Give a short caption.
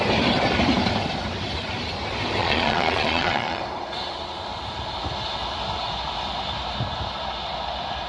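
Passenger train of LHB coaches passing at speed on an electrified line.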